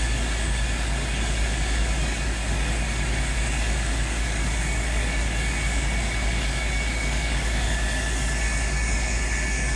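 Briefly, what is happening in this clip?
The General Electric J79 turbojet of a CF-104D Starfighter running steadily on the ground.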